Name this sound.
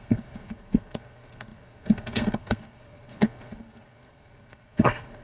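computer keyboard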